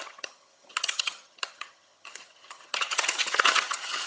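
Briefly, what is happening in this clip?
Plastic flour bag crinkling in irregular bursts as it is handled and opened.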